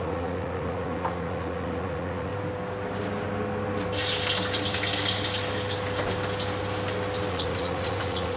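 Commercial kitchen range running with a steady low hum. About three and a half seconds in, a loud rushing hiss starts suddenly and carries on.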